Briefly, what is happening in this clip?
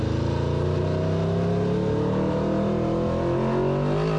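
Aprilia RSV4 Factory's V4 engine running at low revs, with two short throttle blips.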